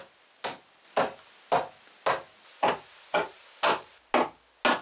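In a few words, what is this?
hammer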